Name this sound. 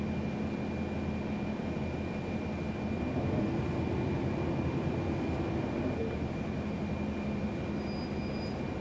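bus engine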